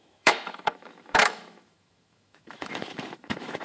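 Two sharp metallic clicks with a short ring, about a second apart, from a brass padlock and metal lock picks being handled. Near the end comes a run of lighter clattering and rustling handling noise.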